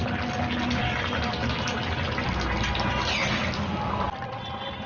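Water being poured into a pan of frying chicken curry, a steady rushing pour that stops about four seconds in.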